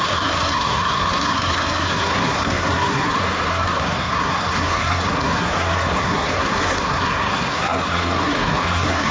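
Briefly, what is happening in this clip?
Mini concrete mixer running with its electric motor humming steadily and its drum turning, while a steel shovel scrapes and scoops sand and mortar, with a few sharp knocks.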